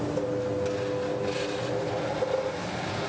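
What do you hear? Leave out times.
Woodworking bandsaw cutting through timber: a steady rasping saw noise with a few faint held tones that shift in pitch a couple of times during the cut.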